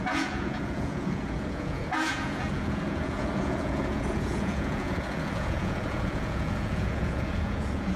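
A vehicle horn toots twice, briefly, about two seconds apart, the second toot louder. Under it runs the steady low rumble of a box truck's engine as the truck pulls away.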